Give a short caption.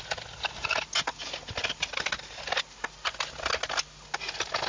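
Irregular clicks, taps and rustles of hands taking apart a small LED projector: plastic housing parts knocking and wires and connectors being pulled around the circuit board.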